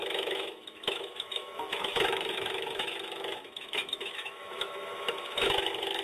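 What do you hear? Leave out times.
Branch chipper running and chipping branches as they are fed in, a dense splintering, crackling chatter over the steady hum of the machine. The noise eases briefly several times between branches.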